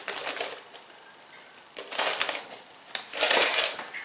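Tissue paper in a cardboard gift box rustling and crinkling as it is handled, in three short bursts.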